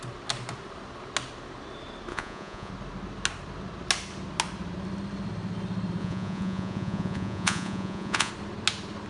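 About a dozen sharp, irregular clicks over a low hum that swells from about two and a half seconds in and eases near the end.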